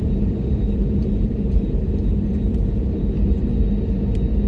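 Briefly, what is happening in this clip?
Airbus A321neo cabin sound while taxiing: a steady engine drone with a constant low hum and a low rumble, unchanging throughout, with a few faint clicks.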